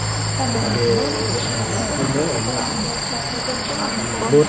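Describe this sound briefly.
Steady high-pitched insect chorus, two continuous trilling tones held throughout.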